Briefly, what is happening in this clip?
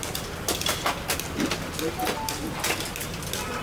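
Arrows from many archers shooting at once striking a straw-bundle teer target.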